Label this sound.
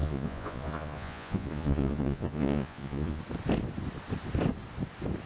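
steam locomotive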